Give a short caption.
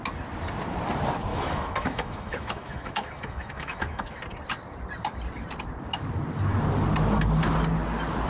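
Scattered metallic clinks and knocks of steel clamps and brackets being fitted to a car's bumper extender bars.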